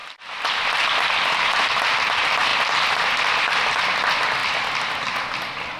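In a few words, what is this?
applause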